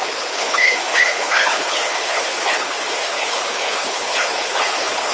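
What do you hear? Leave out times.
Steady rush of flowing river water.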